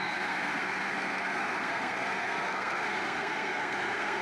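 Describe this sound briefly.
Diesel engine of a cabover semi tractor running as the truck drives close past.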